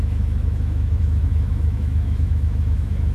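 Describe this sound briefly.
Renault Mégane RS engine idling, heard inside the cabin as a steady low hum.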